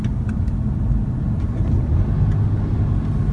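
Low, steady rumble of a car driving, heard from inside the cabin, with a few faint clicks in the first second. It cuts off suddenly just before the end.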